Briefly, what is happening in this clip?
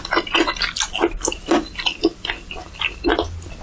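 Close-miked eating of spicy meat gukbap (Korean meat-and-rice soup) with kimchi: steady wet chewing and mouth clicks.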